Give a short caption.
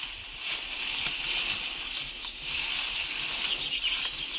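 Outdoor nest-cave ambience: a steady chorus of rapid high chirping, with a few soft scratches or shuffles.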